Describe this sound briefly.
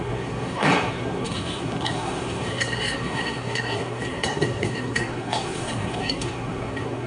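Ceramic plates and a ceramic mixing bowl clinking and knocking together as chopped vegetables are scraped from a plate into the bowl. There are small clicks and a few sharp knocks.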